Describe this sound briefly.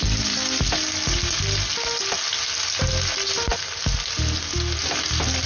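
Chopped onion sizzling in hot oil and butter in a kadhai, stirred with a steel spatula that scrapes and clicks against the pan.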